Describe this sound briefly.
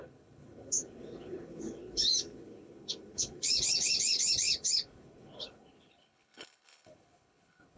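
Female olive-backed sunbird in breeding condition calling.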